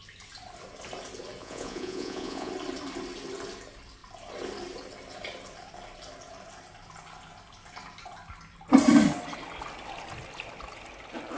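Toilet flushing and water running, with a loud sudden knock about eight and a half seconds in and another short burst of noise around twelve seconds.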